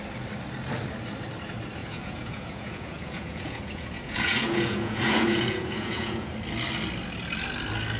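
Car engines passing at low speed: the V8 of a Fox-body Ford Mustang GT 5.0 rumbles steadily. About four seconds in, a louder engine takes over and rises in pitch as a yellow Chevrolet Camaro pulls past, then fades back down near the end.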